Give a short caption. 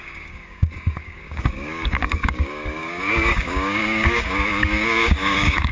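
Dirt bike engine ridden hard, its pitch rising and falling as the rider works the throttle and gears, over heavy wind buffeting on the microphone and knocks from the bumps.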